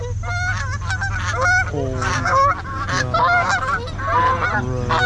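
A flock of Canada geese honking close by, many short calls overlapping, thickest in the second half as the birds come in to land.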